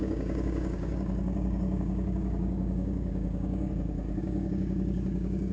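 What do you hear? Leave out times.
Yamaha R1's inline-four engine idling steadily through an SC Project full exhaust.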